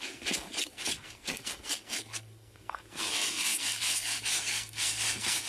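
Footsteps crunching on packed snow, then from about three seconds in a fast, rhythmic scraping of a hand digging into coarse rock salt in a plastic bucket.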